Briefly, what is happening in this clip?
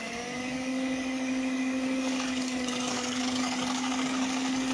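Electric hand mixer with twin wire beaters whisking eggs and sugar.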